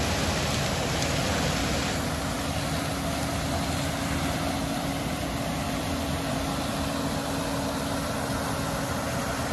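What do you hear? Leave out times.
Case IH 2388 combine running steadily while harvesting corn: engine hum with the threshing and corn-head machinery.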